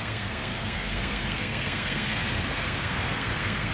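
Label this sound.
rain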